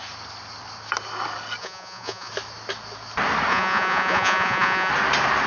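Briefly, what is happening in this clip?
Knife chopping garlic on a wooden cutting board.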